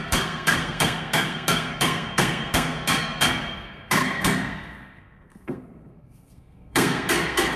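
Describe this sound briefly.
Copper-faced hammer striking a Citroen C15's front brake disc to knock it off the wheel hub, the steel disc ringing after each blow.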